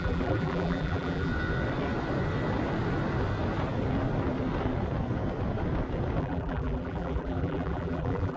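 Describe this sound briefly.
Yamaha R15 V2's single-cylinder engine running at a steady cruise, heard from the rider's seat under steady wind and road noise.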